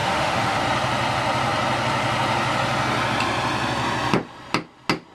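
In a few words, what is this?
hammer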